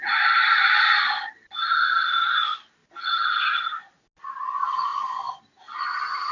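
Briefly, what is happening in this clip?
Ujjayi breathing.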